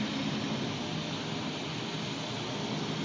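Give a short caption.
Turntable pallet stretch wrapper running, with the turntable rotating the wrapped load: a steady, even machine noise with a hiss and a faint low hum, unchanging throughout.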